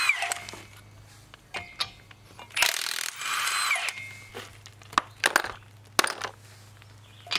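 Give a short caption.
Lug nuts on a Chevy Express van's front wheel being turned off with a 22 mm socket on a hand wrench.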